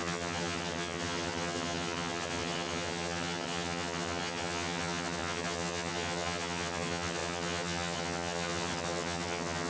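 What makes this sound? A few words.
fountain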